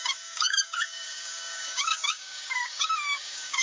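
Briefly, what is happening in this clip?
A small electric motor running with a steady buzz and hiss.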